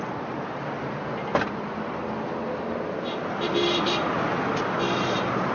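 Street traffic noise, a steady hiss of passing cars, with a sharp click about one and a half seconds in and some brief high-pitched tones past the middle.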